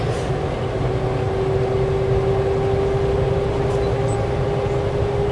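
Cabin noise of the Shanghai Maglev train accelerating past about 115–120 km/h: a steady low rumble with a single tone that rises slowly in pitch as the train gathers speed.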